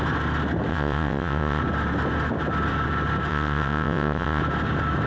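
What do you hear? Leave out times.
Engine of a moving open-sided passenger vehicle running at a steady cruising speed, heard from inside with road and wind noise rushing past. A steady drone throughout, with no shifts or sudden events.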